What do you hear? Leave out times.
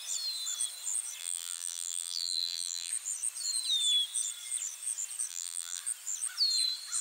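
Woodland nature ambience: a steady, high, rapidly pulsing insect trill.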